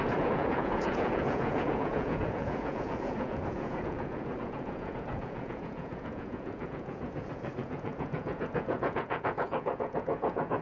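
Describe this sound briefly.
Steam locomotive hauling a train of carriages across a viaduct, its working giving a steady rhythmic beat.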